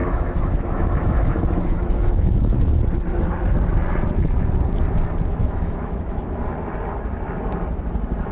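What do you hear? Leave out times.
Wind buffeting the microphone.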